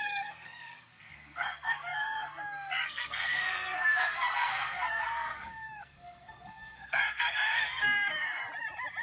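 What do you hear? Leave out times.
Several gamefowl roosters crowing across the yard, their crows overlapping in repeated bouts.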